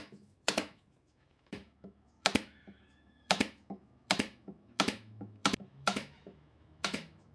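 SOYI pneumatic brad nailer firing brads into wooden strips and frame: about a dozen sharp shots at uneven intervals, roughly one to two a second.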